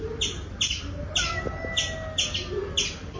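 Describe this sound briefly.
Birds calling.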